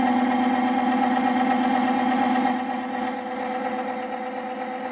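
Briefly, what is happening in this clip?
A 3D-printed permanent-magnet generator's rotor and its drive running on a test rig, a steady mechanical hum and whine that slowly climbs in pitch as the rotor gathers speed.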